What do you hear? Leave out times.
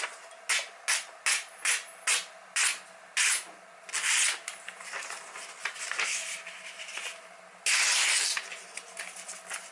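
A freshly sharpened Cutco kitchen knife slicing through a glossy magazine page held in the air, as a paper test of the edge.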